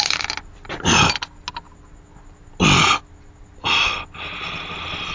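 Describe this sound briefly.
A man making short croaking, grunting vocal noises, several in a row with the pitch sliding down, as a bug-creature impression.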